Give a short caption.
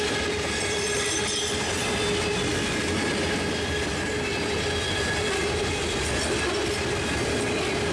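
Loaded covered hopper cars of a freight train rolling steadily past, their wheels clattering on the rails, with a steady ringing tone through the noise.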